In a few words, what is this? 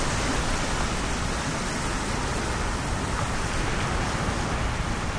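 background noise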